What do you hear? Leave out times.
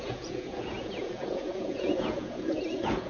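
Birds chirping, with a pigeon cooing, over a steady low background rumble.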